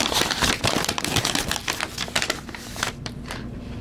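White paper wrapping crinkling and rustling as hands unfold a small folded paper packet of trading cards, a quick run of crackles over the first two and a half seconds that thins out and goes quieter near the end.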